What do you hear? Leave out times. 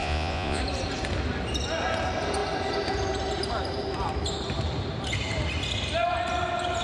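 Basketball game sounds in a large echoing sports hall: the ball bouncing on the hardwood court during live play, with wordless voices calling out.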